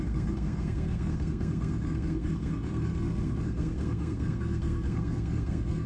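Turbocharged Ford Zetec four-cylinder in a Mk1 Fiesta running steadily at idle through its new full exhaust. It is loud, which the owner puts down to the wastegate holding open and letting exhaust out past it.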